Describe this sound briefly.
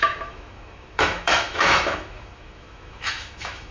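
Kitchen clatter of dishes and utensils: a few sharp knocks.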